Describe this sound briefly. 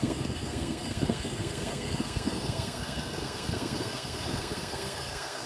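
Off-road vehicle engine running steadily at a constant level, starting suddenly.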